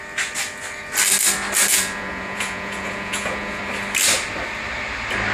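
A few short crackles and taps, three in all, as a stick-welding electrode is scratched and struck against the steel workpiece, with a faint steady hum underneath. The rod is worn down and spent.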